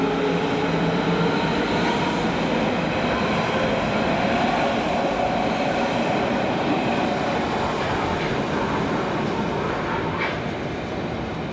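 Berlin S-Bahn class 481 electric train moving along the platform, with wheels rumbling on the rails and a rising electric whine from the drive.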